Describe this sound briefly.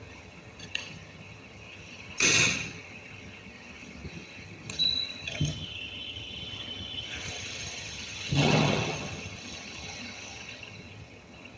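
DVP-740 mini fusion splicer running a splice cycle: a loud sharp snap as its windshield lid is closed.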